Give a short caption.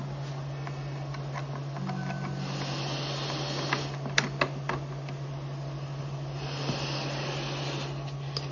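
Philips Trilogy Evo ventilator running and cycling breaths: a steady hum underneath.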